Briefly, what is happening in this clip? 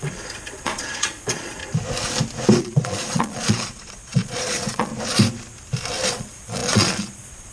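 Throttle pedal and carburettor linkage on an Austin Healey 100/4 clicking and clacking as the pedal is pressed and let go, the new return spring snapping it back; the engine is not running.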